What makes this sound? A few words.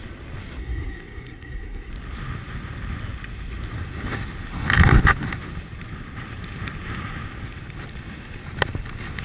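skis on snow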